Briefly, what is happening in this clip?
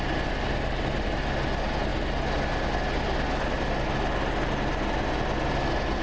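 Eurocopter Écureuil turbine helicopter in cruise, heard from inside the cockpit: a steady low rotor and engine drone with a thin high turbine whine over it.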